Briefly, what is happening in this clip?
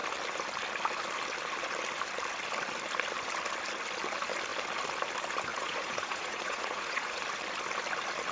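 Small brook of water trickling steadily over rocks.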